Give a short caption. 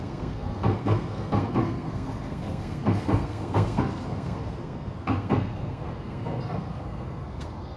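E257 series electric limited express train accelerating out of the station past the platform. Its wheels clatter over the rail joints in quick pairs and groups, over a steady rumble.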